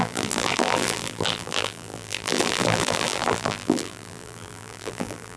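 Kittens romping on a fabric cat bed: a quick run of scuffling, thumping paw and body hits with some crinkling, lasting about four seconds.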